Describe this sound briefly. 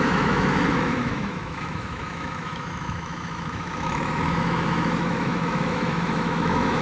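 JCB 3DX backhoe loader's diesel engine running steadily under load as the front bucket pushes and levels soil.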